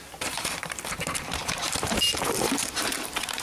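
Close, irregular rustling and crinkling handling noise, starting about half a second in.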